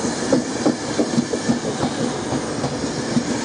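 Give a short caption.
Class 390 Pendolino electric train running along the platform: a steady rumble and hum with frequent clicks of the wheels over rail joints.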